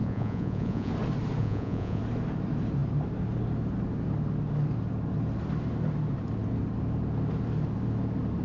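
Jet ski engine running steadily at low speed, an even hum that holds level throughout.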